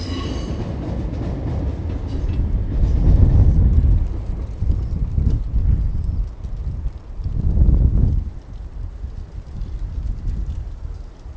Scheepmakersstraat, The Hague, The Netherlands - road under the bridge
Train, leaves, cars. Zoom H1. Binckhorst project page.
Nederland, European Union